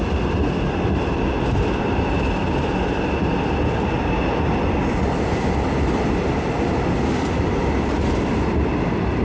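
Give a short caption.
Seoul Line 8 subway train running at speed through a tunnel, heard from inside the car: a steady rumble of wheels on rail with a thin, steady whine above it.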